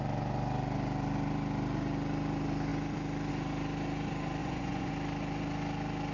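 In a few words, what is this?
diesel generator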